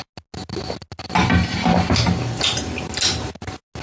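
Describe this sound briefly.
Close-miked clicks and taps of a spoon and fingers on small ceramic bowls and a plate while food is prepared at the table.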